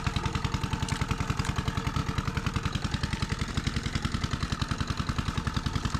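Small engine running steadily at an even speed, with a rapid chugging of about ten beats a second.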